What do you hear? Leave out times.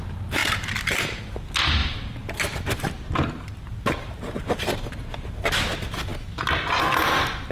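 A Veto Pro Pac MB2 tool bag being handled.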